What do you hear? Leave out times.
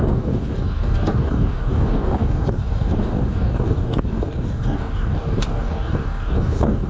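Lucas swing-blade sawmill's gasoline engine running steadily with its saw blade spinning while the saw head is wound down for the cut.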